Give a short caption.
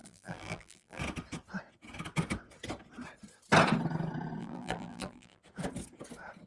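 Hand chisel paring waste from a pine dovetail joint.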